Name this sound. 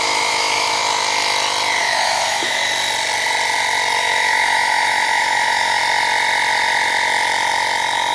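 air pump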